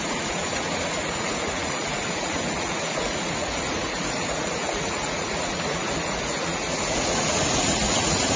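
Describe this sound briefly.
Mountain waterfall pouring into a rock pool: a steady rush of falling water.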